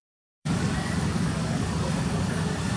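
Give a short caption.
Steady low outdoor rumble, like distant traffic.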